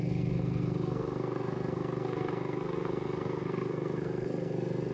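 Boat engine running steadily under way, a rapid even pulse with a low hum; it eases a little about a second in.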